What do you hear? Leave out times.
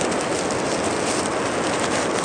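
Steady wind through the treetops.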